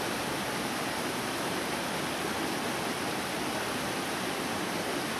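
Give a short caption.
Rocky mountain stream rushing over boulders and small cascades: a steady, even rush of water.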